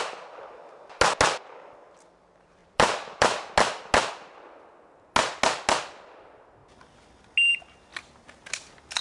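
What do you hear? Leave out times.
Strings of rapid pistol shots from a Glock, in quick pairs and runs of several shots with short pauses between strings, each crack leaving a brief fading ring.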